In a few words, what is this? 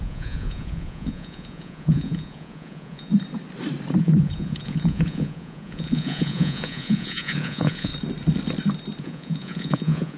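kayak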